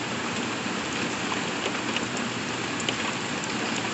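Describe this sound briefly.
Steady rain heard through a window pane, with scattered sharp ticks of drops striking the glass.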